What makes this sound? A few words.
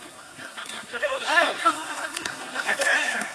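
shouting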